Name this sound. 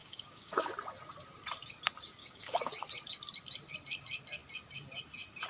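water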